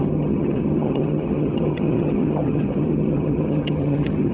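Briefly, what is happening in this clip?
Steady low rumble of a tram running along its track, heard from inside the passenger car: wheels on rail and running gear at even speed.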